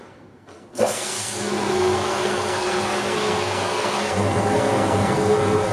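Vixen Aquablast wet blasting cabinet starting about a second in and running, a steady loud hiss of water-and-media spray from the blast nozzle onto an engine part, with the hum of the machine's pump under it.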